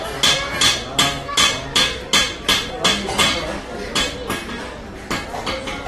derb Anboub. Quartier Barroudyine. Médina، Marrakesh, Marokko - street corner near metal workers
leaving the metalworkers' area, stand on a street corner in front of a drugstore and a boutique with stuff. Recorded with Sony PCM D-100 with built-in microphones.